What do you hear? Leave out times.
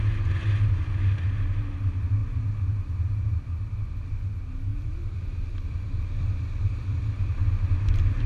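A 2008 Audi A5 3.2 driving along, heard from a camera mounted low on its outside by the front wheel: a steady wind rumble over the microphone with tyre and road noise, and a faint engine note that rises and falls with speed.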